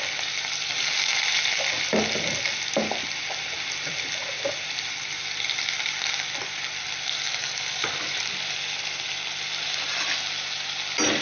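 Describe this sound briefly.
Chopped onion sizzling as it fries in hot oil in a stainless steel pan.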